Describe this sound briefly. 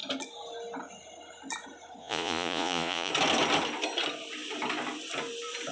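Tata Hitachi EX200 hydraulic excavator running with a steady tone, its steel bucket scraping and digging through soil in a trench.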